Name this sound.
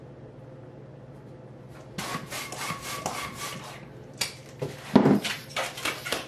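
balloon pump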